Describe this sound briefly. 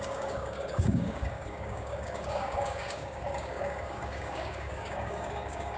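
A gas-powered engine running steadily at tree-work equipment.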